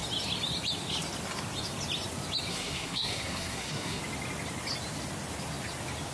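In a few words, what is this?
bird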